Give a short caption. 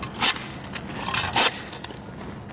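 Irregular crunching and scraping on gritty ground and soil, from footsteps and a shovel at work.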